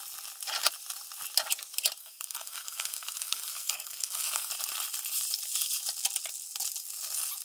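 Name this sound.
frying egg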